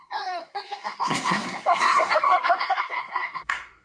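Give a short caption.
People laughing in bursts.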